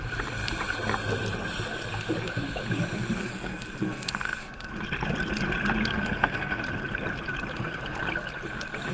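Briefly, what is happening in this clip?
Scuba diver breathing underwater through a regulator.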